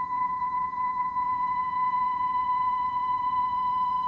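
A steady single-pitch test tone is heard through a second CB radio that is monitoring a Cobra 29 NW Classic CB's transmission, the tone modulating the transmitter. Faint overtones ride on it as distortion, and one grows a little about halfway through as the modulation climbs past 100%.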